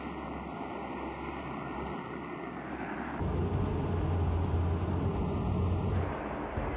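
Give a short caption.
Jet engines of Su-34 fighter-bombers running at high power on take-off and climb-out, a continuous roar.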